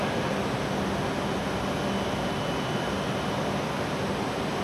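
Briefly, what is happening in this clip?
Steady rushing noise with a constant low hum: the background of an enclosed station platform with no train moving.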